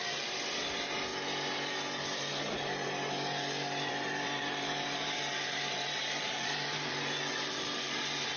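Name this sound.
pressure washer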